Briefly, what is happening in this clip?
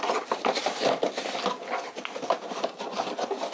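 Cardboard toy box being opened by hand: the flap and cardboard insert scraping and sliding, with irregular taps and rustles.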